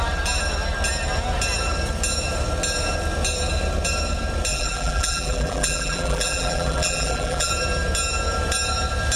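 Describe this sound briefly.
Small switcher locomotive's engine running with a low, evenly pulsing rumble and a steady high whine as it pulls a caboose and an open passenger car slowly past.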